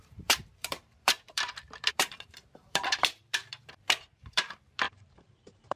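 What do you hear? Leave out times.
A large chopping knife striking and splitting green bamboo into strips on a wooden block: a string of sharp, irregular knocks and cracks.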